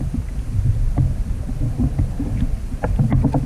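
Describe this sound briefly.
Low wind rumble on the microphone of a sit-on-top kayak at sea, with scattered small clicks and knocks as fishing gear is handled against the kayak hull.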